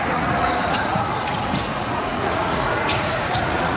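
Basketball gym game sound: a basketball bouncing on the hardwood court over steady crowd and player chatter, with scattered short sharp knocks and squeaks.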